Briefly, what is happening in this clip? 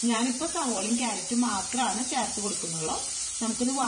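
Diced vegetables and dried red chillies sizzling in oil in a steel pan as they are stirred with a wooden spatula, a steady hiss under a voice that talks through most of the time.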